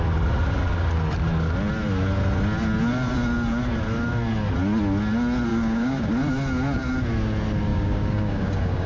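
Dirt bike engine being ridden hard over rough desert trail, its revs rising and falling again and again as the throttle is worked.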